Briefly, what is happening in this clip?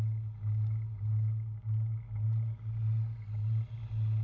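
Wind buffeting and road rumble picked up by a GoPro action camera riding on a bicycle. It is a loud, steady low rumble that pulses unevenly, with scattered light ticks.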